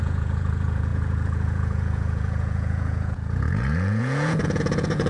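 Tuned 2001 Peugeot 206 2.0 HDi four-cylinder turbodiesel, its exhaust silencer removed, idling steadily just after starting. About three and a half seconds in it is revved once: the pitch climbs for about a second, holds briefly, then falls back toward idle near the end.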